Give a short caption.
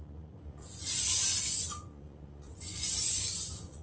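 Chinese cleaver blade being ground back and forth on a wet whetstone.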